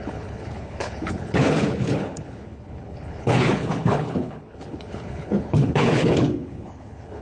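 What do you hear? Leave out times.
Scrap metal, including lengths of metal tubing, being pulled out of a pickup truck bed and thrown down: repeated irregular clanging and crashing impacts, some in quick clusters.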